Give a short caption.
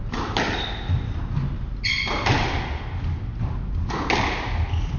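Squash rally.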